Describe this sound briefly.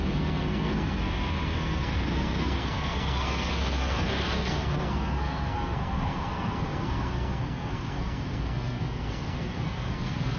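City street traffic: cars and motorcycles running past in a steady rumble.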